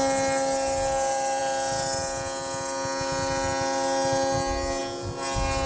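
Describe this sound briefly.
Table saw with a stacked dado blade running and cutting a 3/4-inch-wide dado across a plywood panel. The motor and blade keep a steady hum under the hiss of the cut.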